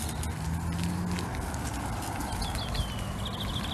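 Footsteps on a paved towpath, an uneven run of light taps, over steady outdoor background noise. A small bird calls in the second half, a short high note that falls and then trills.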